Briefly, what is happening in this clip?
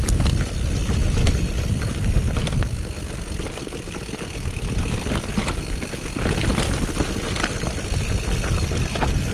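Mountain bike riding downhill on a rough dirt trail: a low rumble of tyres on the ground that rises and falls, with scattered clicks and rattles from the bike over stones and roots.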